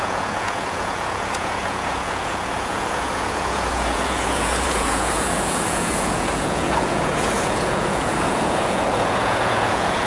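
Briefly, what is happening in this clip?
Steady road traffic noise.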